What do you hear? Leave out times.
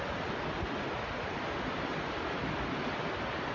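Small waves breaking and washing up a sandy beach in a steady surf hiss, with wind rumbling on the microphone.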